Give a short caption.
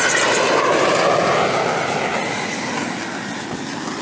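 F-35C Lightning II's single jet engine running on a carrier deck just after an arrested landing.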